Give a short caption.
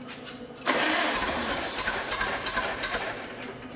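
Farmall C tractor's four-cylinder engine being started.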